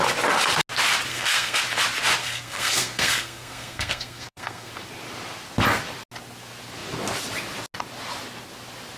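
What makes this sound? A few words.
clothing rustle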